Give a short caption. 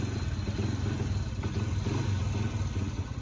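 Honda EX5 single-cylinder four-stroke engine, fitted with a 53 bore kit, is started.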